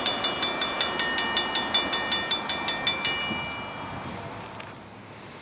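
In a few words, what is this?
crossing bell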